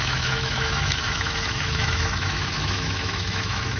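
Hot cooking oil sizzling steadily in a frying pan around a fried red snapper head, with one sharp pop of spattering oil about a second in.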